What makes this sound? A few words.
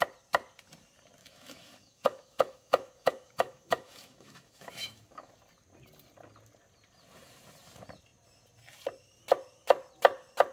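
knife chopping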